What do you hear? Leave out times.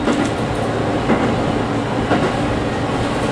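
KiHa 183 series 5200 diesel railcar (North Rainbow Express) running at speed, heard from on board. A steady engine and running drone.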